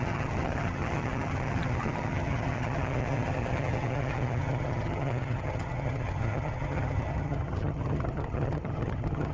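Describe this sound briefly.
2007 Carrier central air-conditioner condensing units running, their Copeland scroll compressors and condenser fans giving a steady hum and an even rush of air.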